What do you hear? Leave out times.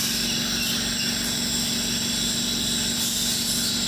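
Dental surgical suction hissing steadily at the patient's mouth, over a low hum and thin high-pitched whine of clinic equipment.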